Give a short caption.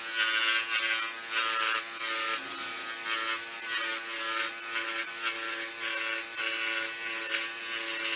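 Scattered light clicks and taps of handling.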